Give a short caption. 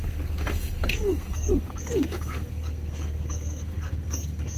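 A Nissan GQ Patrol's engine idling low while the 4x4 sits bogged in deep muddy water.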